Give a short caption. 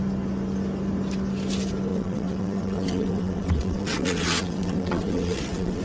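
Fantail pigeon cooing in low, wavering tones.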